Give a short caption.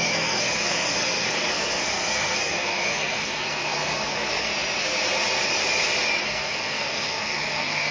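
TIG welding arc burning steadily on a stainless steel exhaust pipe, heard as a constant hiss with a faint high whine.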